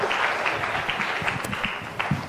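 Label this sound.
applause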